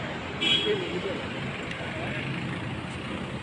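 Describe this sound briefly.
Cars of a convoy driving past, a steady run of engine and road noise.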